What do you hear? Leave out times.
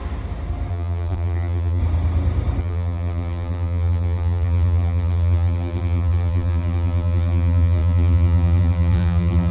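FS D445 diesel locomotive running under power as it approaches and passes.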